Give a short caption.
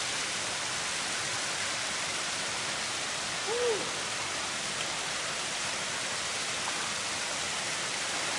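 Steady rush of a shallow stream and small waterfalls, an even hiss with no break.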